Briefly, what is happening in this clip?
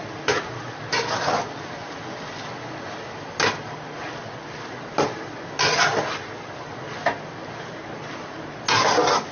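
Metal spatula scraping and knocking against a metal kadai while tossing boiled noodles into egg masala: irregular clanks and short scrapes.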